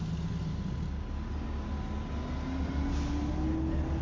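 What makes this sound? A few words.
motorhome engine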